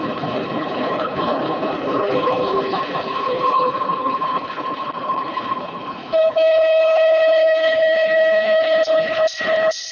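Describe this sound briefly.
Manx Electric Railway tramcar with a short goods train, its wheels running and faintly squealing on curved track.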